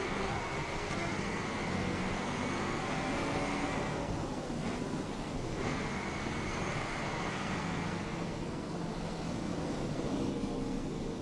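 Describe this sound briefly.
Fiat 418 AC bus's diesel engine and manual gearbox heard from inside the cabin under way, the engine note rising and falling as it pulls through the gears.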